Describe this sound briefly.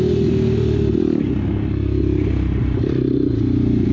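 140cc single-cylinder four-stroke pitbike engine heard on board at speed, its pitch climbing through the gears and dropping each time the throttle is closed.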